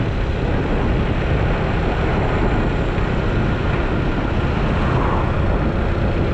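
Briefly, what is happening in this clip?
Steady rush of wind buffeting the microphone over the engine and road noise of a moving motorcycle, with a faint steady engine hum underneath.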